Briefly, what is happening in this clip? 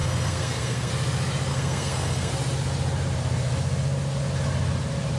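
Caltrain diesel locomotives in a meet at a station, F40PH #908 drawing in on the near track: a steady deep diesel engine rumble throughout.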